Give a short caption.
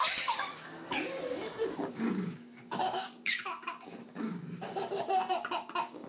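A baby laughing hard in repeated bursts of belly laughs.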